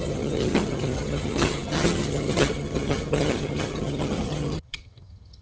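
Loud clattering background noise at an outdoor stall, with a heavier knock about once a second, cut off abruptly about five seconds in and giving way to quiet room tone with a low hum.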